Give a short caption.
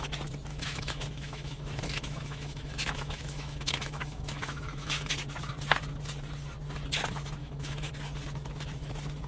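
Pages of an album photobook being turned and handled, giving many short paper rustles, flicks and soft taps over a steady low hum.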